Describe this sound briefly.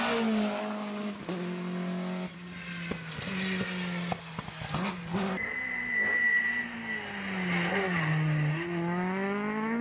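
Millington Diamond four-cylinder rally engine revving hard, its pitch climbing and falling back over and over as the car is driven through the gears at full stage pace.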